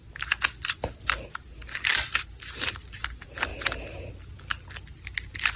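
A plastic puzzle cube being turned by hand: a quick, irregular run of small clicks and clacks as its layers twist, with one sharper clack about two seconds in.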